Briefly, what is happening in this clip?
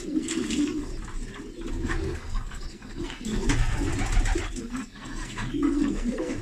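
Homing pigeons cooing.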